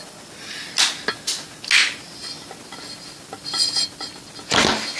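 Green slime being stretched and squeezed by hand, giving a few sharp popping clicks, then a louder slap near the end as it lands on the table.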